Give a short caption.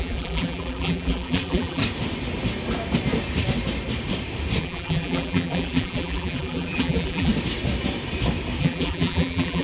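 Coaches of the departing Cholan Express rolling past on the next track, wheels clattering steadily over the rail joints. A few brief high-pitched squeals cut through the clatter.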